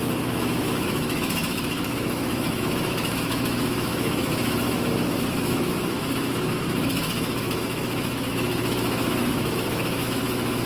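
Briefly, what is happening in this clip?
Small single-cylinder diesel engine running steadily, driving a coconut husk peeling machine.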